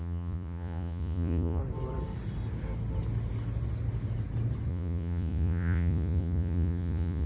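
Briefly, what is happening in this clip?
Night insects trilling in one steady, high, unbroken tone, over a low steady hum, with a few brief faint voices now and then.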